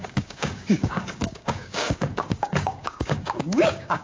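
Hambone body percussion: rapid, rhythmic slaps of hands against chest and thighs.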